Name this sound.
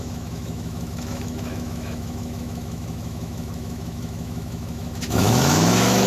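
car engine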